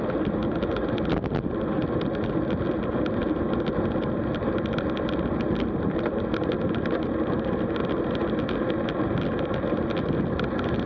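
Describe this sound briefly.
Steady rush of wind and road noise from a road bicycle in motion.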